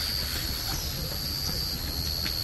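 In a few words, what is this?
insect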